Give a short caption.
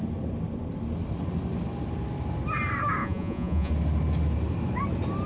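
Caterpillar C13 ACERT diesel of a NABI 40-SFW transit bus running, heard from the rear seat.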